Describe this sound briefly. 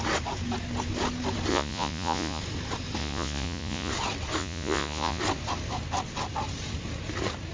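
Plastering trowel scraping and rubbing over wet cement plaster along an aluminium straight edge, in runs of quick repeated strokes, over a steady low rumble.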